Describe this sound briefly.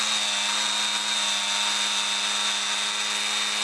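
Cordless Makita angle grinder spinning a disc of stacked sandpaper circles and cutting into a small wooden stick, with a steady high whine.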